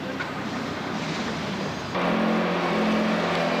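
A car doing a burnout, its engine held at high, steady revs while the driven wheels spin. It comes in suddenly about two seconds in, after a rough, even noise.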